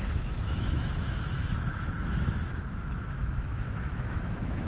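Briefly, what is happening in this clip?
Steady wind rushing over the microphone in flight on a tandem paraglider, a dense low rumble of airflow.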